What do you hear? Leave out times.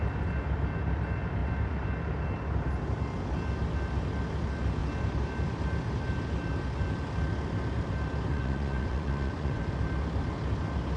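Railroad grade-crossing warning bell ringing steadily over a constant low rumble.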